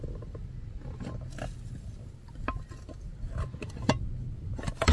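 Small clicks and a sharp knock as a metal Ridgemonkey pan is handled over a ceramic plate, then a short loud knock near the end as the cake is turned out of the pan onto the plate.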